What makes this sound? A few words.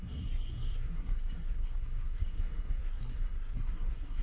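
car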